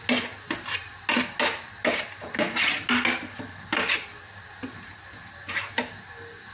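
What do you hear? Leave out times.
A plastic spatula knocking and scraping against a metal tray and a pan as grated carrot and zucchini are pushed into the pan.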